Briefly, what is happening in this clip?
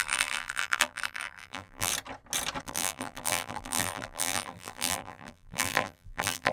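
Power drill running in several long bursts, its motor whining steadily as a twist bit bores through a board.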